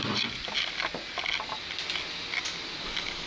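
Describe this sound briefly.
Scattered, irregular ticks of hailstones falling and landing, over a faint hiss.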